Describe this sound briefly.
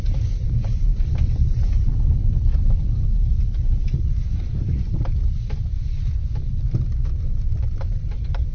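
Car driving along a rough forest dirt track, heard from inside the cabin: a steady low rumble with scattered faint clicks and knocks.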